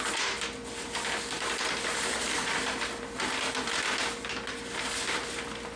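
Sheets of pattern paper being folded and pressed down by hand, rustling and crinkling in irregular short bursts, over a faint steady hum.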